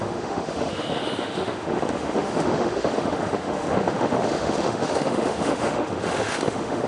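Wind rushing over the microphone and road noise while riding an electric scooter, growing louder about two seconds in.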